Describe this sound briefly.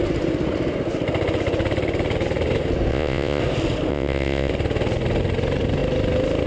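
Mini bike's small single-cylinder engine running steadily as the bike rides a dirt trail.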